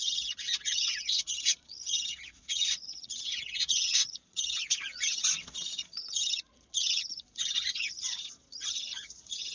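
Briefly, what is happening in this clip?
Budgerigar chicks begging while their mother feeds them: a dense, almost continuous run of rapid, high chirps with only brief pauses.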